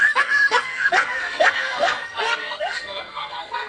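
A man laughing in a run of short bursts, about two a second, that die away near the end.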